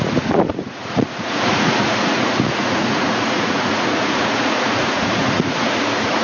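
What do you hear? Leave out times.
Steady rushing noise of a thunderstorm's rain and wind.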